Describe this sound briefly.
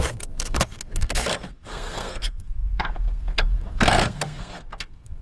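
Cordless driver spinning out the fasteners of a plastic radiator cover plate in a series of short, rattling bursts with pauses between them.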